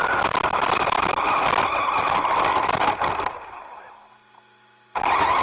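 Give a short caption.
FPV quadcopter's motors and propellers running loudly, their whine rising and falling in pitch with the throttle.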